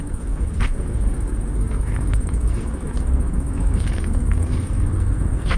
with crickets, car traffic and train